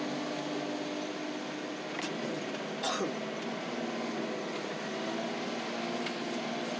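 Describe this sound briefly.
Loader's engine running steadily under the operator's seat as the machine drives across the yard.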